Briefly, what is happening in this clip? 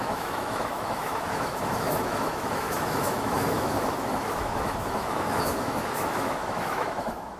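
Vande Bharat Express electric train passing close by. It sounds its horn in a long blast that grows louder as it approaches.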